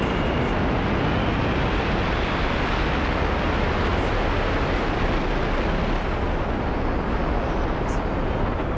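Wind buffeting a camera microphone during a tandem parachute descent under an open canopy: a loud, steady rush of noise, heaviest in the low end.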